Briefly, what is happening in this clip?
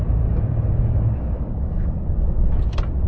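Volvo FH truck's diesel engine running as it drives, a steady low drone with road noise, its pitch rising and easing with the load.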